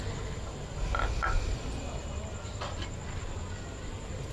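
Keema masala cooking in a clay pot: a low steady rumble with a few short knocks, the loudest about one and a half seconds in and another about a second later.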